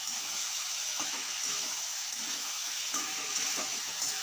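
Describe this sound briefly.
Pointed gourd and potato pieces sizzling in hot oil and spice paste in a kadai, stirred with a spatula that scrapes and knocks against the pan, as the masala is fried down.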